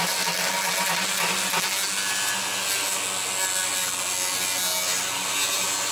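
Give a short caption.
48-volt three-phase brushless DC motor spinning a robotic trimmer arm's cutting head with a steady hum.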